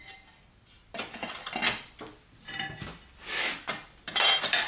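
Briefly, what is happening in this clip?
Fire bricks being set down and pushed into place on a board, making a series of short clinks, knocks and scrapes as they meet each other.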